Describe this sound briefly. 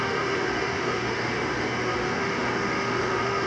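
Laguna 25-inch planer with a ShearTec II spiral cutterhead switched on and running with no load.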